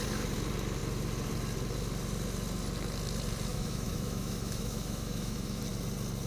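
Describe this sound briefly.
Pressure washer's gasoline engine running steadily under load, a constant engine hum over the hiss of the spray, without let-up.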